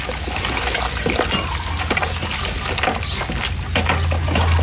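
Long metal ladle stirring soup broth in a large aluminium pot: liquid sloshing, with irregular clinks and knocks of the ladle against the pot. A steady low hum gets louder about four seconds in.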